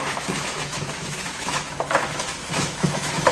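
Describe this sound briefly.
XL bully puppies moving around a newspaper-lined wire crate: paws scuffing and rustling the newspaper, scattered clicks against the crate, and a few short whines and grunts from the pups.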